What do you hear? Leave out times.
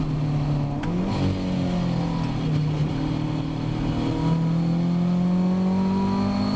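Ginetta G40 race car's engine heard from inside the car at racing speed, its note climbing steadily under acceleration.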